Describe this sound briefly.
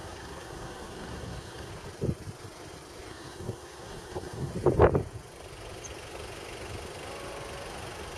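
Steady running noise of a moving vehicle, with short bursts of people's voices a few times.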